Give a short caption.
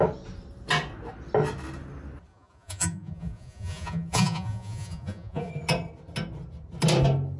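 Irregular metallic clanks, knocks and rattles as hands work on the motor and drive-assembly parts inside the steel body of a Venco No. 5 pottery wheel.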